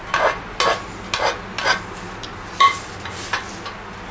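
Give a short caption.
A plastic spatula scraping and tapping the last of a mince, bean and corn filling out of a frying pan: a string of separate light clicks and scrapes.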